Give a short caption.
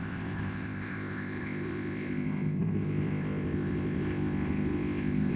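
Small dirt bike's engine running as it is ridden, its pitch rising and dipping with the throttle.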